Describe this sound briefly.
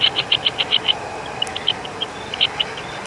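A locust stridulating.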